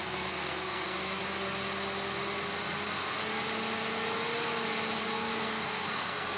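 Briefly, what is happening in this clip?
Engine of a borewell rig's air compressor running steadily at about 1,180 rpm.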